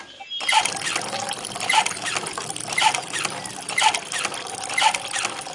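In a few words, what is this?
hand pump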